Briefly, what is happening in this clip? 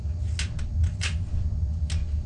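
Scattered short clicks and ticks from handling a telescopic fishing rod and its reel, about eight at irregular intervals, over a steady low hum.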